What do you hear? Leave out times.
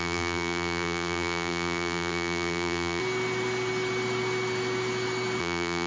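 Steady motor hum with a constant low whine, with faint rubbing of hands pressing carpet down along a seam.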